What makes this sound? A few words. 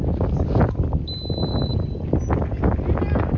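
whistle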